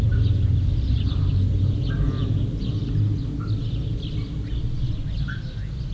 eschweiler, duerfstroos, traffic
On the main street. Two motorbikes and a car passing by on a summer sunday afternoon.
Eschweiler, Duerrefstrooss, Verkehr
Auf der Hauptstraße. Zwei Motorräder und ein Auto fahren vorbei an einem Sonntagnachmittag im Sommer.
Eschweiler, Duerrefstrooss, trafic
Sur la rue principale. Deux motos et une voiture qui passent, un dimanche après-midi en été.
Project - Klangraum Our - topographic field recordings, sound objects and social ambiences
Eschweiler, Luxembourg